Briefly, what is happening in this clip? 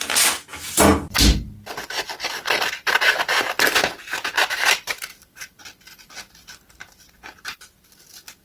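Paper handled and torn.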